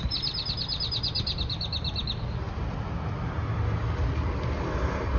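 A small bird's fast trill, about eight quick notes a second, lasting about two seconds, over a steady low background rumble.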